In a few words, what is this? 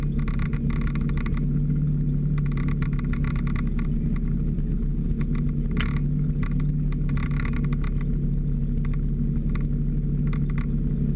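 snowmobile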